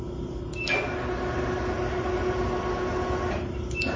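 Stepper motors of a Prototrak MX2-controlled Bridgeport mill driving the axes through the ball screws to the next programmed position: an even whir lasting about three seconds under a steady low hum, with a brief high tone as it starts and another just after it stops.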